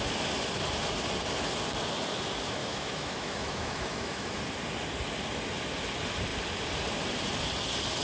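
Surf breaking and washing up a sandy beach: a steady rush of foam, with a louder wave breaking near the end.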